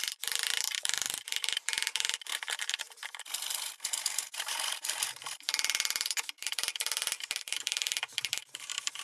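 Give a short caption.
Hand tools cutting into maple: rapid, continuous scraping and rasping strokes with sharp clicks as the handle recesses are carved.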